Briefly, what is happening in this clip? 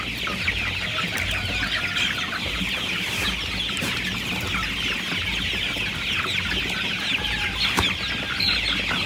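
A large flock of young chickens peeping without pause, a dense chorus of overlapping high chirps with a few lower calls here and there.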